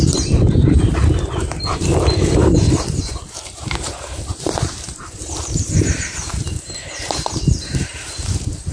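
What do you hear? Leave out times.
Woodland birds calling, with short high chirps and call phrases scattered through, over intermittent low rumbling on the microphone and a few sharp clicks.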